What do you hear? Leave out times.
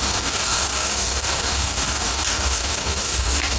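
Besan-battered potato slices frying in hot oil in a kadhai: a steady sizzling hiss with a few scattered small pops, as more slices are slipped into the oil.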